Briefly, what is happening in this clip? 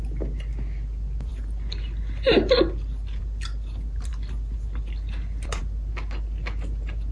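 Close, quiet chewing of a mouthful of inari sushi, a fried tofu pouch of rice topped with flying fish roe and pickled radish, as a scatter of small wet clicks and crunches.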